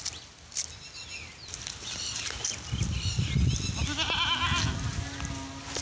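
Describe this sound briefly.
Goats bleating.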